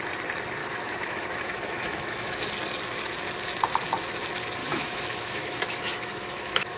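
Pumpkin strips and smoked pork cooking in a pan with a steady sizzle, which starts suddenly just after the opening. A metal ladle clicks against the pan a few times in the second half.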